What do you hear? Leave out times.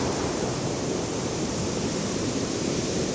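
Ocean surf breaking and washing up the sand.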